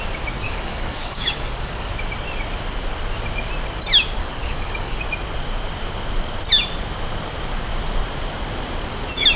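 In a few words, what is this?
songbird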